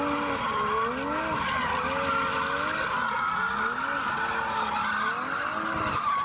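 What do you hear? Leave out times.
A car doing donuts: the engine revs rise and fall over and over under a continuous tire squeal.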